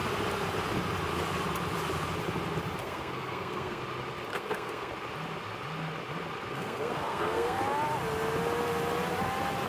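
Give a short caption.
Car-cabin road noise while driving on a wet, slushy highway: steady tyre hiss under an engine drone.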